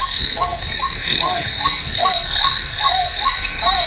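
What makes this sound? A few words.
frog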